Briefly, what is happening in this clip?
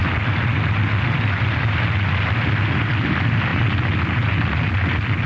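Steady roaring rumble of a nuclear explosion, an even wash of noise with a low hum beneath, unchanging throughout.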